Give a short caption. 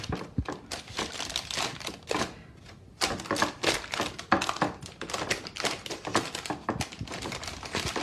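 Parchment paper crinkling and rustling in irregular crackles as hands press and smooth sugar cookie dough in a parchment-lined baking dish.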